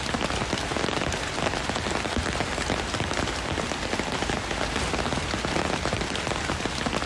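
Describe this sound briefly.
Rain falling on a nylon tarp pitched over a tent, with many separate drops tapping the fabric over a steady hiss.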